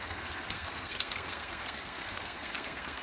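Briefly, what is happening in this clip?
Steady rain falling on surfaces during a thunderstorm.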